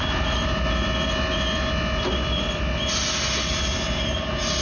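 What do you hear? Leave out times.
Sheffield Supertram trams humming steadily, their onboard electrical equipment giving several steady tones at once.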